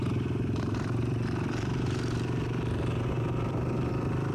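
Small off-road vehicle engine running at a steady idle, close by, with little change in pitch.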